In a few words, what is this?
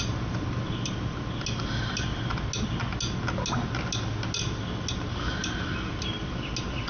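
tire inflator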